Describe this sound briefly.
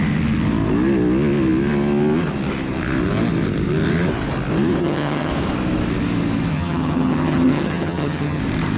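2023 Yamaha YZ250F's four-stroke single-cylinder engine being ridden hard.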